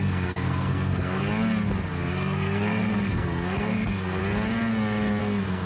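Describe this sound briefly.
Snowmobile engine running along a trail, its pitch rising and falling with the throttle.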